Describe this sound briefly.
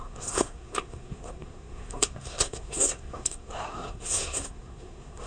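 A person eating noodles close to the microphone: irregular wet chewing, slurps and mouth smacks, with sharp clicks between them.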